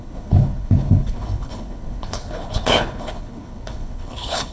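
A thin molded epoxy-composite tube handled on a tabletop: a few soft knocks, then crackling snaps as the laminate is bent at its conical joint until it cracks. The loudest snap comes about three seconds in.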